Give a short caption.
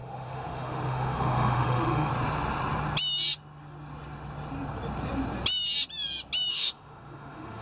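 Blue jay calling.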